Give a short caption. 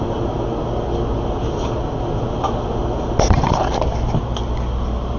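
Cat exercise wheel (One Fast Cat) turning under a walking kitten: a low, steady rumble.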